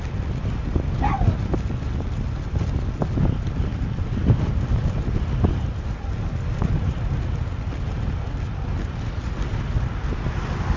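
Wind buffeting the microphone of a bicycle-mounted camera while riding, a steady uneven low rumble. A vehicle passes by near the end.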